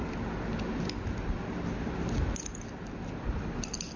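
A foil strip of Disprin tablets being torn open and handled: crinkling foil with several small sharp clicks and clinks.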